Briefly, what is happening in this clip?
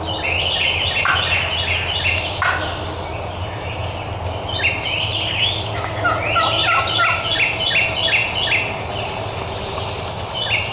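Wild turkey gobbling repeatedly.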